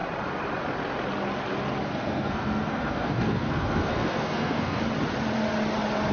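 City street traffic on a wet road: a steady hiss of tyres with passing engines, joined about a second in by a low engine hum that grows a little louder toward the end as a double-decker bus passes close.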